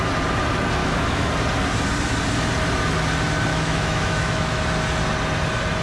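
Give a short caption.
John Deere X9 combine harvesting wheat close by: a loud, steady engine drone with a constant whine laid over it.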